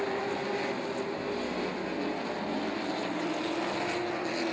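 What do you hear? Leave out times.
Race truck engines running at speed around an oval track, their pitch rising and falling as the trucks pass.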